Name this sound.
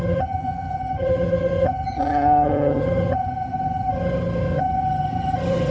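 level crossing alarm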